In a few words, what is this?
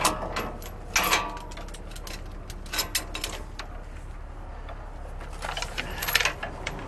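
metal clinking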